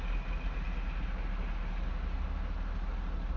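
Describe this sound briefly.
Heavy truck engine running steadily at idle, a continuous low rumble.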